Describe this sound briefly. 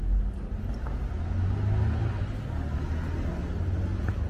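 Street traffic: motor vehicles passing with a low rumble.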